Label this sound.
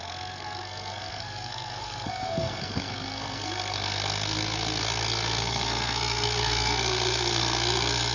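tractor engine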